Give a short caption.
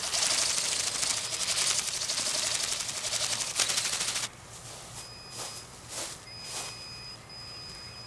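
Bionic Bird flapping-wing drone beating its wings in flight, a rapid high buzzing clatter.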